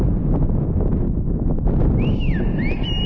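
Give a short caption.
Loud wind buffeting the microphone.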